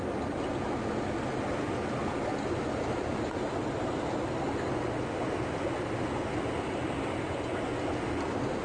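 Steady low rushing noise of aquarium water circulation, unchanging throughout.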